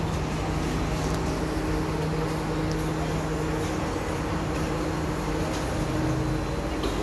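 SMRT metro train pulling into the platform behind platform screen doors: a steady low hum with a few held tones. Near the end the lowest tone drops in pitch as the train slows.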